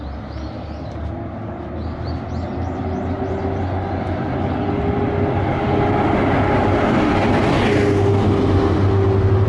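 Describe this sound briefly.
Street traffic passing close by.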